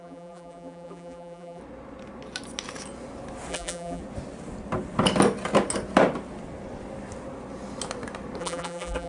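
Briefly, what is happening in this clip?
Scattered metallic clinks and rattles as the push rods are drawn out of a Harley-Davidson Evolution V-twin and handled.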